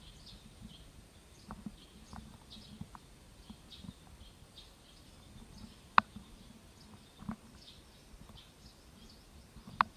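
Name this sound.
ambience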